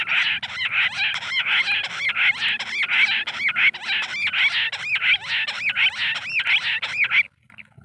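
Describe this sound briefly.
Recorded bush quail call played as a lure through a small loudspeaker: a dense, rapid chattering trill.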